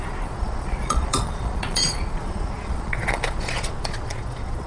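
A few light clicks and clinks of a small metal measuring scoop and plastic glitter jars being handled, one with a short metallic ring about two seconds in, over a steady low hum.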